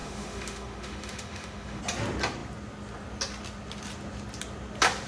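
A utensil scraping thick choux pastry dough out of a stainless steel bowl and into a plastic piping bag: a few soft scrapes and light knocks, with the sharpest knock about five seconds in.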